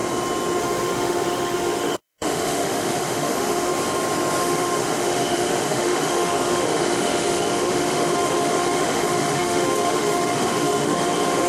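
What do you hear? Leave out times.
Vacuum chamber's pumping system running.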